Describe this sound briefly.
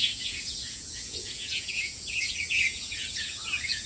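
Countryside dawn chorus: many small birds chirping densely and continuously over a steady high insect drone.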